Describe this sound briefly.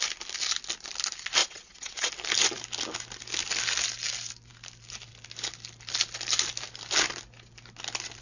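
Foil wrappers of Panini Chronicles baseball card packs crinkling and tearing as they are ripped open by hand, in repeated irregular bursts.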